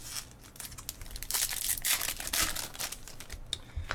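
A 2018 Topps Finest baseball card pack being torn open by hand, its wrapper crinkling in a few rustling bursts, with the loudest tear about two and a half seconds in.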